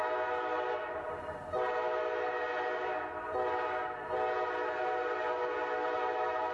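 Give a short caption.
CSX diesel freight locomotives approaching.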